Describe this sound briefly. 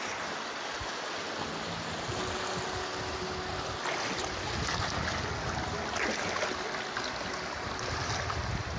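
Shallow sea surf washing steadily, with water sloshing and splashing around the legs of people wading.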